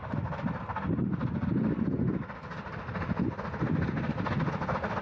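Steam locomotive working hard at the head of a passenger train, its exhaust beats coming about twice a second and growing louder as it approaches.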